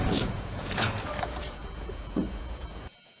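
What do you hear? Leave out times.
A car pulling up with its engine running.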